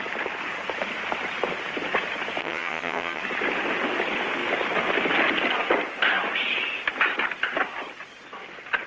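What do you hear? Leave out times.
Dense, irregular patter of sharp cracks and pops.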